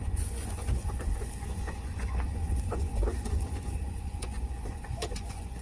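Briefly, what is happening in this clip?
Marinated beef short ribs sizzling and crackling on a gas grill, with occasional light clicks of metal tongs against the grate as the strips are turned. A steady low rumble sits underneath.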